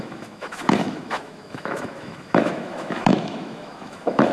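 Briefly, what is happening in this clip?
Padel ball being hit by rackets and bouncing during play.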